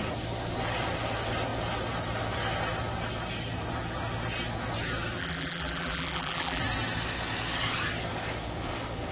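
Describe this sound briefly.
Small handheld butane blowtorch flame hissing steadily as it scorches the edges of carved wooden lettering.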